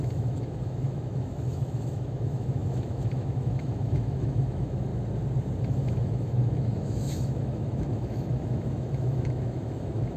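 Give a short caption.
Moving car heard from inside the cabin: a steady low drone of engine and tyres on the road.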